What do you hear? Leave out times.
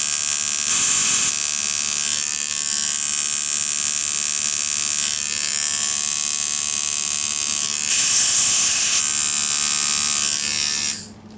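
The tattooist's own original tattoo machine buzzing steadily as it runs.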